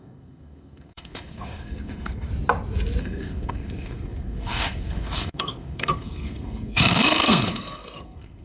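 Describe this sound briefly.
Pneumatic impact wrench in short bursts, about eight of them, loosening rusted bolts on an old Yanmar S13 CE single-cylinder diesel engine, some bursts winding down in pitch as they stop. Between them come small metallic clinks of tools, sockets and bolts.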